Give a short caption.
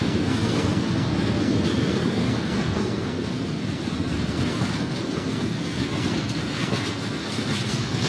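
Freight train's covered wagons rolling past close by: a steady, loud low rumble of steel wheels on the rails.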